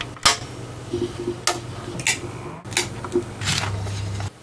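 Sharp clicks of a bench power supply's rocker switch and a plastic cassette case being handled, about six in all, the loudest about half a second in, over a low steady electrical hum that stops shortly before the end.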